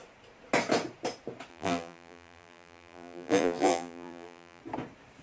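Loose metal keys clinking and clattering as they are rummaged through in a box: sharp clinks in short clusters, with a pause of over a second between the groups.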